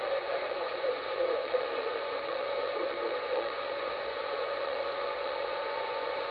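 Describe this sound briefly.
Uniden 980SSB CB radio receiving on channel 38 lower sideband: steady static hiss with thin heterodyne whistles and faint, garbled sideband voices coming through the noise.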